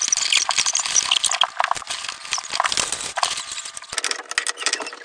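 Irregular scratching, rustling and small clicks of wires and a plastic smart switch being pushed and fitted into a wall electrical box by hand.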